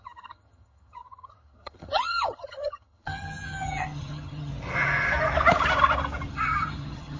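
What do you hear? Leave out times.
Domestic poultry calling, turkeys among them. Several short, soft clucks come first.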